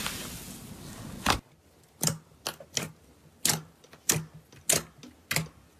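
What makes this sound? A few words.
slime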